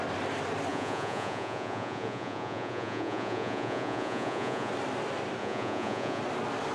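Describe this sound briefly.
A field of IMCA Modified dirt-track race cars running at speed, their V8 engines making a loud, continuous din.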